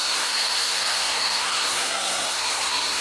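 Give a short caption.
Chainsaw cutting into stacked wooden blocks. Its high whine sags again and again as the chain bites and picks up in between.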